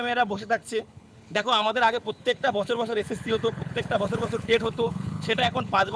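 A man speaking in Bengali to the camera. Under his voice, from about three seconds in until shortly before the end, a motor vehicle's engine passes with a low, pulsing rumble.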